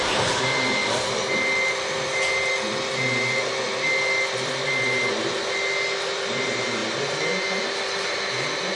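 Reversing alarm of a radio-controlled Liebherr 736 bulldozer model beeping at a steady pace, about four beeps every three seconds, starting about half a second in, over a steady mechanical hum; the beeping signals the dozer is backing up.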